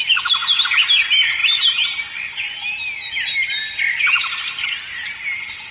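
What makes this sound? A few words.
bird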